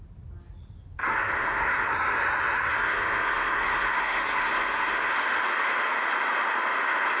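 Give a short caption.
Outdoor street-corner recording played back through laptop speakers.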